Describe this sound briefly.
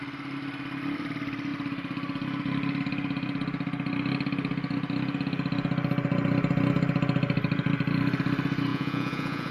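AJS NAC 125cc motorcycle engine cold-started.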